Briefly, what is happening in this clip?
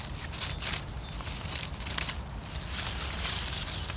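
Dry fallen oak leaves rustling and crackling in irregular bursts, close by, over a low steady wind rumble, with a few faint short bird chirps.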